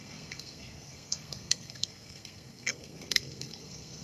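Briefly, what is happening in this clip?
Several cats chewing and crunching dry kibble, in irregular sharp crunches.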